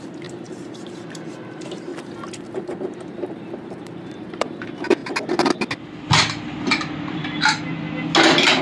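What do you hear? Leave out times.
Metal spoon clinking and scraping against a pressure cooker pot while curry is stirred.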